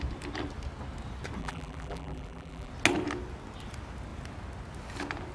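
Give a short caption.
Sweet potatoes and a potato being set onto hot pebbles in a cast-iron Dutch oven for stone-baking, with scattered knocks and clinks of stone against stone and iron.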